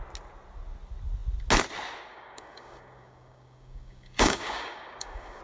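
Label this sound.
handgun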